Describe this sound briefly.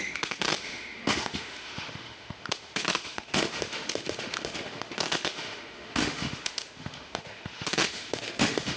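A 100-shot fan fireworks cake firing: a rapid, uneven run of launch thumps and bursting reports.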